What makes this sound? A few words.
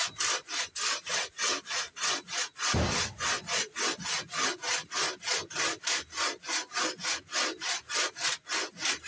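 hand saw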